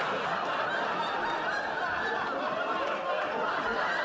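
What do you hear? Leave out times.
Sitcom studio audience laughing in a steady wave after a punchline.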